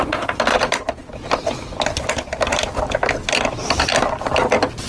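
Irregular clicking and tapping of hard plastic: a Playmobil figure knocking against the seat and cab parts of a plastic toy Volkswagen T1 camper bus as it is pushed into the driver's seat.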